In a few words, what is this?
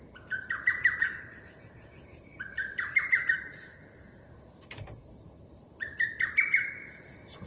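cuckoo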